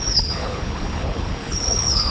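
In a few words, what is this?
bird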